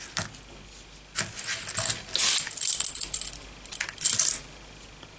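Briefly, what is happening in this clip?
Scissors with a beaded metal keyring charm picked up and set down on a craft mat.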